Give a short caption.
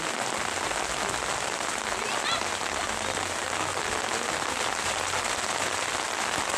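Steady rain pattering close to the microphone, a dense even hiss of many small drop ticks.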